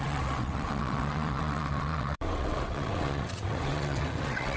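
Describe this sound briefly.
A car drives past.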